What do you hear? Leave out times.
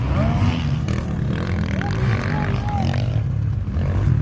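Several motocross bikes' engines running and revving, their pitch rising and falling as the throttles open and close.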